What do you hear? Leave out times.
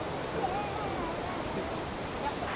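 Steady rush of river water.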